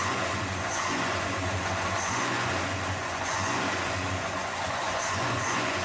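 Chrysler 440 big-block V8, stroked to 496 cubic inches and fed by three Stromberg 97 carburetors, running steadily.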